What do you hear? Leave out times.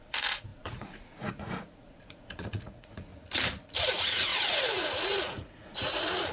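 Cordless drill-driver unscrewing a screw from a pocket bike's handlebar control clamp in short bursts.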